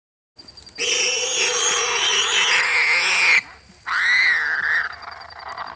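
Warthog squealing in distress while lions kill it. A loud, harsh, drawn-out scream begins about half a second in, then two shorter high squeals rise and fall.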